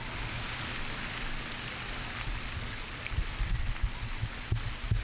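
Steady rushing hiss of a garden fountain's water jet splashing into a pond, with wind buffeting the microphone in irregular low gusts.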